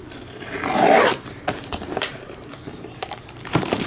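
Utility knife slitting the cellophane shrink wrap on a cardboard trading-card box, a short ripping sound about a second in, then the plastic film crackling and tearing in short bursts as it is peeled off.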